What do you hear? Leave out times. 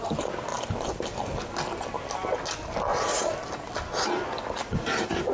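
Close-up eating sounds: wet chewing and lip smacking, sucking meat off a chicken bone, and fingers squishing saucy rice.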